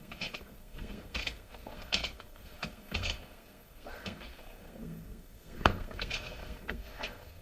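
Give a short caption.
Sewer inspection camera's push cable being worked back and forth in the line: irregular clicks, rattles and short scrapes.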